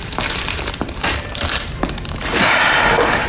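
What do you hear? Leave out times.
Crinkling and rustling of a potato chip bag: a run of small crackles.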